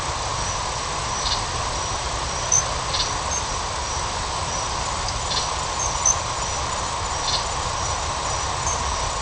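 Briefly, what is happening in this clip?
Night crickets trilling steadily in a high, thin chorus.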